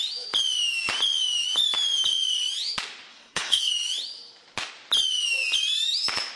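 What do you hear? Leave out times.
Whistling fireworks going off one after another: a near-continuous chain of shrill whistles, often overlapping, each rising in pitch and ending in a sharp pop.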